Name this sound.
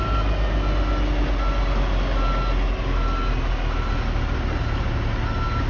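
backup alarm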